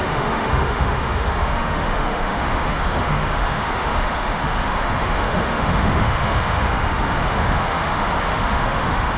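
Steady rushing water and a low rumble as a rider on a tube slides down an enclosed water slide tube.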